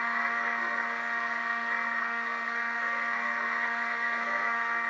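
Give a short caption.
Radio-controlled model plane's motor and propeller running at full throttle in flight, a steady high whine.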